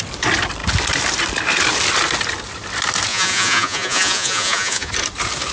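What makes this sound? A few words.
stone axe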